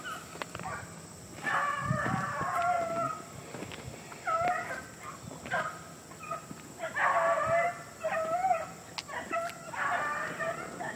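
Pack of beagles baying faintly as they run a rabbit's scent trail, their voices rising and falling in bouts of a second or two with short pauses between.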